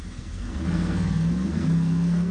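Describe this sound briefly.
Pickup truck engine accelerating, heard from inside the cab, with a loud exhaust that the owner takes for the manifold-to-pipe joint having come apart again.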